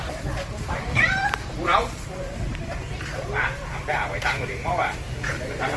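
Several people talking indistinctly in the background, with a few short calls that glide up and down in pitch.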